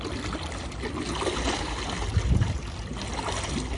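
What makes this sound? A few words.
water splashing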